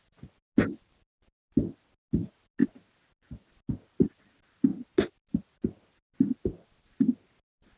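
Irregular taps and clicks of a laptop keyboard being typed on, about fifteen in a row, with three louder, sharper clicks among them.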